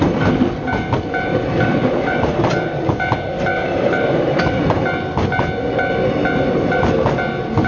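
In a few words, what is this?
freight train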